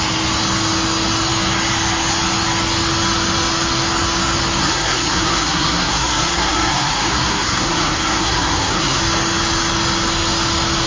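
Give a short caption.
Handheld electric heat gun running steadily: a constant rush of blown air with one steady hum from its fan motor. It is the kind of tool used to heat-shrink tint film to the curve of a windshield.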